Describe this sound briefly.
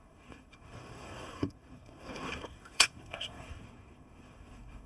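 Hand-handling noises: rustling and rubbing as a foam strip sealing a beehive entrance is pulled away, with a few clicks.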